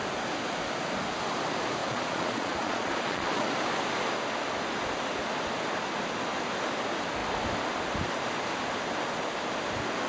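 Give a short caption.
The current of a Pyrenean gave (mountain river) rushing steadily over shallow rapids and gravel riffles.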